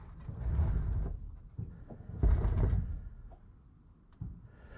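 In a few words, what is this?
wind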